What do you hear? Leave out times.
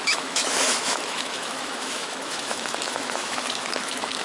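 Bicycle rolling slowly over rough asphalt: a steady tyre crunch with scattered small clicks and ticks.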